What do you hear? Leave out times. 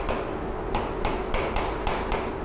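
Pen writing on a board: irregular taps and short scrapes as letters are formed.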